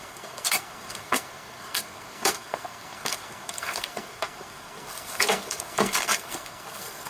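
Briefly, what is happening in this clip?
Folding wooden camping table and folding camp chair being unfolded and set up: a string of sharp wooden knocks and clacks at irregular intervals.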